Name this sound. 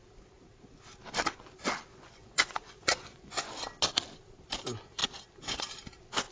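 clinking impacts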